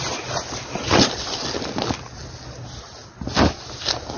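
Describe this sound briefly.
A long-handled metal digging tool cutting into turf and soil, making short crunches and scrapes at irregular intervals, with footsteps on grass.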